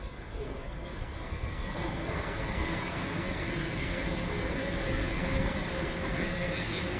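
OSCAR H-set double-deck electric train running past along the platform: a steady rumble of wheels on rail with a steady hum from about two and a half seconds in. A short high hiss comes about six and a half seconds in.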